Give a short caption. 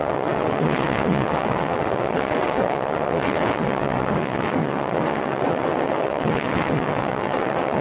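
Artillery barrage: shells bursting one after another over a dense, continuous din, loud throughout with no let-up.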